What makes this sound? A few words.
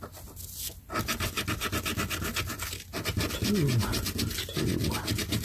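scratch card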